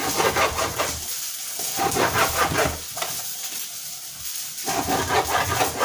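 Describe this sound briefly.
A kitchen knife sawing through raw steak on a plastic chopping board, in several runs of quick strokes with short pauses between. The knife is not very sharp, so it saws rather than slices cleanly.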